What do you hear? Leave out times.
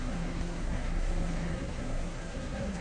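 Steady low engine rumble and road noise inside the cabin of a vehicle driving slowly along a town street.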